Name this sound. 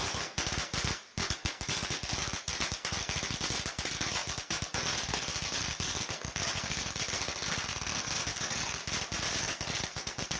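firecrackers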